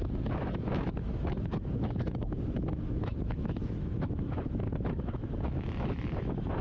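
Wind buffeting the microphone of a camera riding on a moving Honda ADV 150 scooter: a loud, steady rush with constant gusty flutter.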